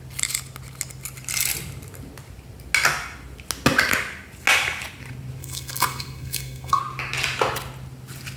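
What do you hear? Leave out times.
Sticky squelches, crackles and squeaks of slime being squeezed and stretched by hand, mixed with clicks of plastic slime containers being handled; the sounds come in irregular bursts.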